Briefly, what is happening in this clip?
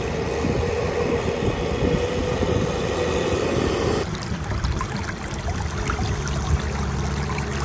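Farm tractor's diesel engine running steadily as it pushes mud with a front blade in a flooded rice paddy.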